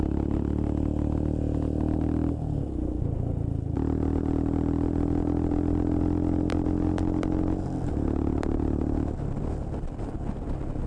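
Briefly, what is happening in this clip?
Royal Enfield Himalayan's 411 cc single-cylinder engine running through a Red Rooster aftermarket exhaust with the dB killer removed, heard from the rider's seat on the move. The loud, deep exhaust note climbs as the throttle opens and drops back several times at gear changes or when the throttle is closed.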